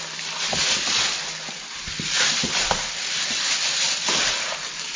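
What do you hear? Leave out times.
Hands mixing raw chicken wings in a wet marinade in a bowl: continuous wet squishing and crackling, with scattered sharp clicks.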